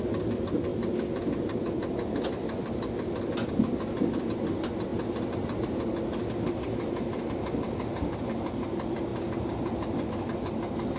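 Steady running noise of an electric commuter train heard from inside its driver's cab while under way: an even rumble with a steady low hum and a few faint clicks.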